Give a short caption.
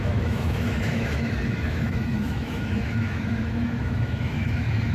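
Freight train of container-carrying well cars rolling past at close range: a steady rumble of steel wheels on the rails.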